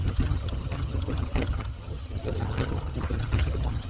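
Niner Jet 9 RDO mountain bike rolling fast over a dirt singletrack: tyre noise on dirt with repeated sharp clacks and rattles of the chain and frame over bumps, under a low wind rumble on the microphone.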